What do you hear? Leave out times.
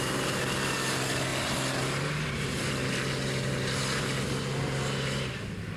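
Mud-bog pickup truck's engine held at high, steady revs while its tyres churn through a mud pit, easing off briefly a few times.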